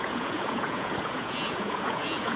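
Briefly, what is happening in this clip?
Flowing stream: a steady rush of running water.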